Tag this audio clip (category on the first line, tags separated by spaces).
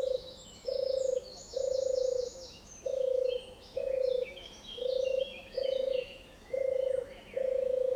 Soundscapes > Nature
birds birdsong field-recording forest nature spring turtle-doves